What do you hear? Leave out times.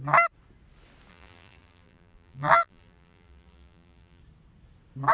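Goose honks.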